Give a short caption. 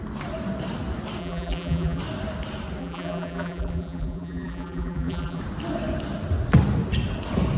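Table tennis ball clicking off the bats and bouncing on the table in a rally.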